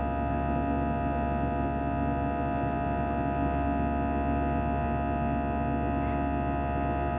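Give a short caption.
Airbus A320's CFM56 turbofan engines running steadily, heard inside the cabin as a constant hum with several held tones.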